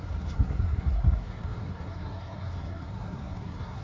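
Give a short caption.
A steady low mechanical hum with a faint steady whine above it, from a running motor or engine.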